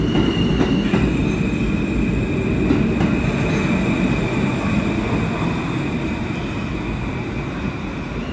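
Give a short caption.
R160 subway train pulling out of the station.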